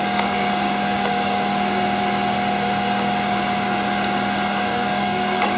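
Steady electrical hum, like mains hum, with a faint higher whine above it and a faint click near the end.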